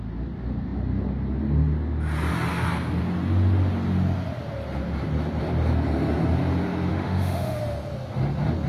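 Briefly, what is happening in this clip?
Scania 113 truck's 11-litre six-cylinder diesel through an open straight exhaust pipe, revving and dropping in several steps as the tractor-trailer pulls across the yard and past. A short falling whistle follows each drop in revs.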